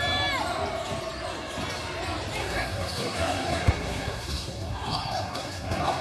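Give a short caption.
Basketball game on a hardwood gym floor.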